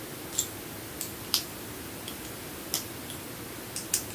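Small plastic LEGO bricks clicking faintly as they are handled and pressed together, a scattering of irregular clicks with the sharpest one near the end.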